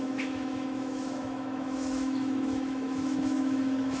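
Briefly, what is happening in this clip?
A machine's steady hum at one fixed pitch, with a few faint clicks.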